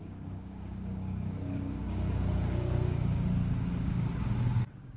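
An engine running nearby, growing louder over a couple of seconds and then cutting off suddenly about four seconds in.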